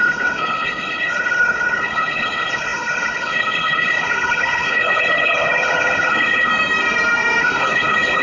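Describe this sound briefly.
German two-tone emergency-vehicle siren (Martinshorn) sounding on an emergency run.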